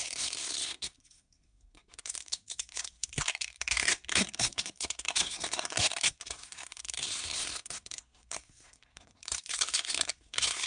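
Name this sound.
plastic wrapper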